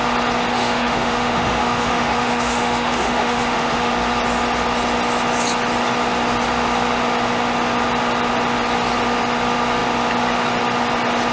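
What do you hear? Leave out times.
Steady electrical hum with a hiss underneath: room tone, with a few faint, short high hisses now and then.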